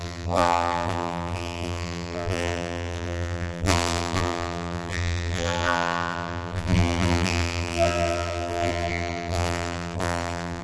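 Badminton rally in a large, echoing sports hall: rackets hit the shuttlecock in sharp strikes every one to three seconds, with shoes squeaking on the court floor and players' voices in the background.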